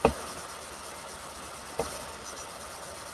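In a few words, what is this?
handling noise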